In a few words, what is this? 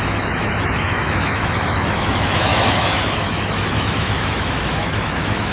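road noise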